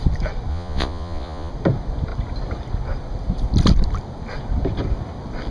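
Aluminum canoe being paddled on a lake: a string of sharp, irregular splashes and knocks from the paddle and water against the hull over a low rumble, the loudest about three and a half seconds in.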